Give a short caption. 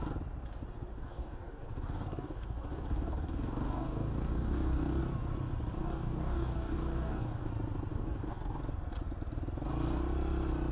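AJS JSM 125 dirt bike's single-cylinder engine running under way, its revs rising and falling again and again as the throttle is worked.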